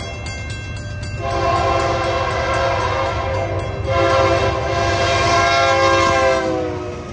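Nathan Airchime K3L five-chime horn on a CN freight locomotive sounding for a grade crossing: a short blast, then two long blasts, the last dropping in pitch as the locomotive passes close by. A steady train rumble runs underneath.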